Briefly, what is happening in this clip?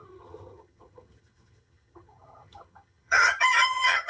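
Icelandic chickens clucking softly.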